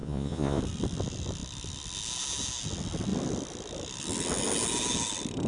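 Sport-fishing boat's engine running, with wind buffeting the microphone.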